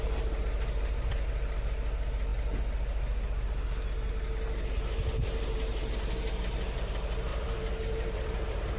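A car engine idling steadily, heard as the door stands open, with a faint steady hum over it. A single thump comes about five seconds in.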